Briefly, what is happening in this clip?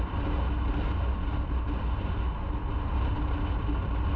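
Motorcycle riding at a steady pace: the engine runs evenly with a constant hum under a loud low rumble, with no change in speed or load.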